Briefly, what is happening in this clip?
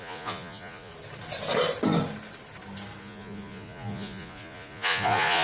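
Tap water running into a stainless steel sink while dishes are washed, with repeated sharp clinks and clatters of steel utensils, a ceramic mug and a plastic casserole lid knocking against each other and the sink.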